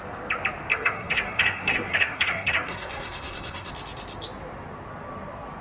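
Thrush nightingale singing. A phrase of about a dozen loud, quickly repeated notes, about six a second, runs straight into a fast, high rattle that lasts about a second and a half and ends sharply.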